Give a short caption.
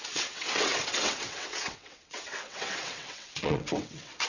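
Plastic-backed puppy pad crinkling and tearing as a cured spray-foam shell is pulled off a stainless steel bowl.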